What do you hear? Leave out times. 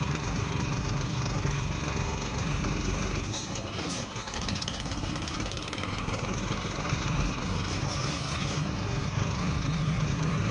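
Tractor diesel engine running steadily while driving, heard through a modified exhaust silencer.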